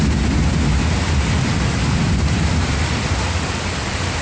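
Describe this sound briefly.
Steady rain falling, with low rumbles of thunder rolling in and out.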